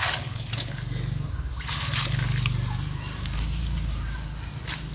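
Soft rustling and crackling of dry leaf litter, with a louder rustle about two seconds in, over a low steady rumble.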